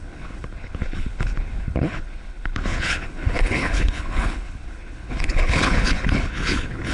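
Wind rushing over a handheld action camera's microphone aboard a heeling sailing yacht, with sharp knocks and scrapes as the camera is moved about. It gets louder and rougher from about five seconds in.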